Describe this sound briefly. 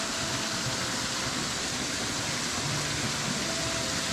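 Steady rush of hot spring water pouring over rock and into pools.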